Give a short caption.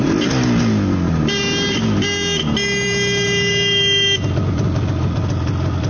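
Yamaha RD350 two-stroke twin on points ignition, idling with throttle blips.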